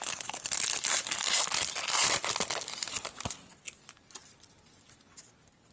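Foil wrapper of a 2018 Panini Select football card pack being torn open and crinkled by hand, loud for about three and a half seconds, then a few faint ticks.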